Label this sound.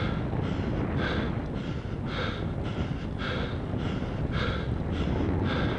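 breathing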